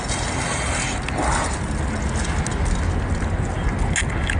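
Biting into a whole cooked octopus coated in chili powder: a sharp wet click about four seconds in as the teeth sink into the octopus head, followed by a few smaller clicks, over a steady low background rumble.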